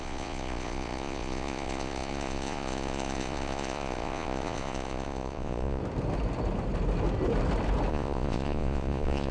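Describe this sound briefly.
A 4x4 motorhome's engine running.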